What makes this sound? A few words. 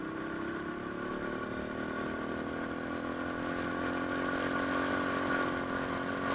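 motorcycle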